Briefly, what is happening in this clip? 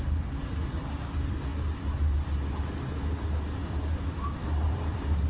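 A moving passenger train heard from aboard: a steady low rumble of wheels on rail.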